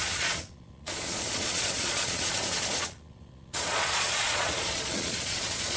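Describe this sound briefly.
Siphon-cup air spray gun spraying upholstery glue onto foam.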